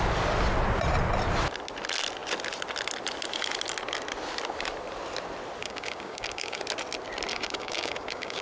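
A short stretch of steady outdoor noise with one sharp click, then quieter irregular crinkling and clicking.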